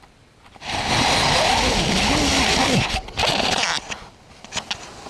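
A person's voice, loud and close, for about two seconds starting about half a second in, followed by a sharp click.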